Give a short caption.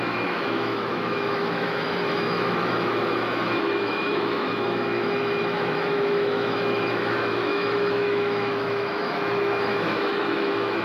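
Commercial upright vacuum cleaner running steadily with a constant motor whine as it is pushed slowly over carpet, pre-vacuuming up dry soil.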